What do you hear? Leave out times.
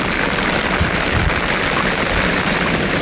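Steady outdoor hiss of falling rain.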